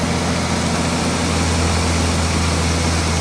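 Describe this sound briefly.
Tata SE 1613 tipper's diesel engine running steadily to drive the hydraulic hoist as the loaded body tips and gravel slides out of the tail.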